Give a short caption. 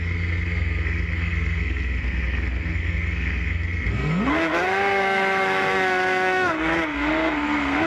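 Formula SAE race car's engine heard from on board, idling steadily with three quick throttle blips and later two more.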